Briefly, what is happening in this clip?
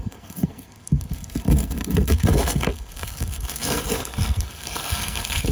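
A garlic bulb being split with a cleaver on a wooden cutting board: the dry papery skins crackle and crinkle, with a run of sharp knocks as the blade and cloves hit the board.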